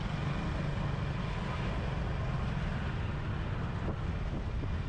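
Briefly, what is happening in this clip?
Steady road and traffic noise heard while riding along a city street, a continuous low rumble with no break.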